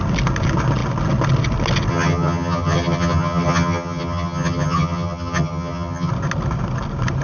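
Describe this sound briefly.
A bike riding over a rough forest track: a steady low hum with frequent knocks and rattles over the bumps.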